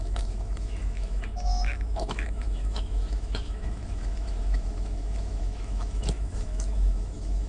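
Close-up mouth sounds of someone eating a soft sponge-cake dessert: chewing and small wet mouth noises, with scattered light clicks and taps from a plastic spoon and a clear plastic dessert box. The sharpest click comes about six seconds in.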